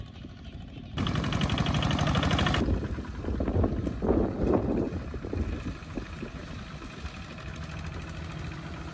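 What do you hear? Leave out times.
Single-cylinder diesel engines of two-wheel walking tractors chugging under load as they haul rice trailers through mud, several engines at once.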